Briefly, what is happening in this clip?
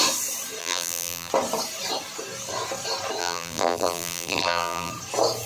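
A metal utensil stirring and scraping in a cooking pan, clinking against it many times, some strikes ringing briefly.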